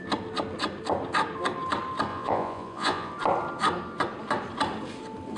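Hand-pushed carving chisel paring across the grain of a softwood carving, each cut a short crisp slice as a chip comes away, about three cuts a second with a brief pause midway.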